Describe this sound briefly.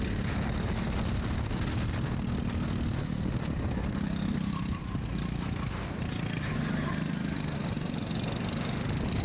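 Go-kart engine running hard, heard from on board the kart, its pitch dropping and climbing again as the kart brakes and accelerates through the corners, over a steady rush of wind and track noise.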